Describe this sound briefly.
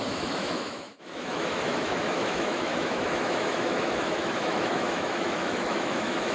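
Steady rushing of churning white water in a cruise ship's wake, stirred up by the ship's propellers.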